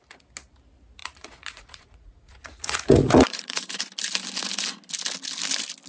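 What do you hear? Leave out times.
Bouquet wrapping paper being pulled off and crumpled by hand: irregular bursts of crinkling and tearing.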